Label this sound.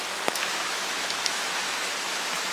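rain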